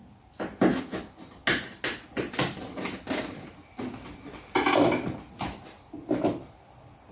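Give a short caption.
A plastic-wrapped, taped cardboard box being cut open with a small knife: irregular scraping, slitting and crinkling bursts as the blade runs through the tape and wrap and hands work the box top.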